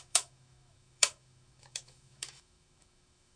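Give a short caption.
A run of sharp clicks and taps from a metal tool striking a plastic eyeshadow palette as crushed eyeshadow is scraped out.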